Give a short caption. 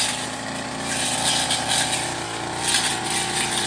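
Backpack brush cutter's small two-stroke engine running under load, its pitch wavering as the cutter works, with frequent sharp clicks and clinks of the spinning cutting head striking weed stems and woody shrubs.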